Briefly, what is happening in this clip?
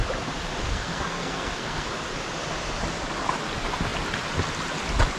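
Steady rushing noise with a few faint knocks.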